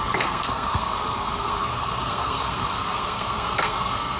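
Breaded chicken croquettes deep-frying in a pan of hot oil: a steady sizzle and bubbling with small crackles, and one louder pop about three and a half seconds in. The oil is browning the breaded crust of croquettes whose filling is already cooked.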